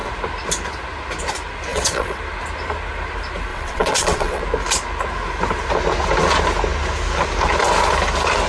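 A few sharp knocks, about three and a half and four and a half seconds in, then rustling and scraping in the second half, over a steady low hum.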